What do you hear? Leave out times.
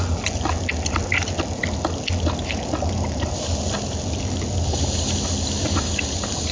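Close-up eating sounds: chewing grilled clams, with frequent light clicks of chopsticks and a spoon against clam shells and the wire grill, over a steady hiss and a low hum.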